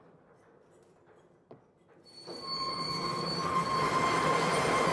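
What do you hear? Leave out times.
Metal roller shutter rolling.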